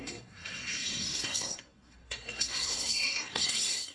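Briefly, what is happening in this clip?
Metal tools clinking and scraping as they are handled, in two bouts.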